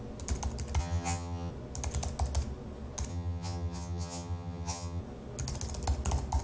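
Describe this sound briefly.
Typing on a computer keyboard: irregular runs of keystrokes with short pauses.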